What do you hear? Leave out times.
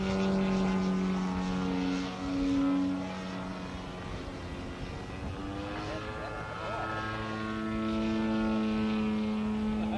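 Propeller-driven radio-controlled aerobatic model airplane flying overhead, its engine note slowly rising and falling in pitch and loudness as it manoeuvres, loudest in two long passes.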